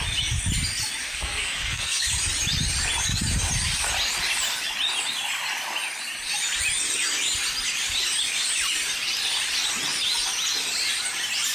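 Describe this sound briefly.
Many wild birds chirping and calling in a continuous outdoor chorus.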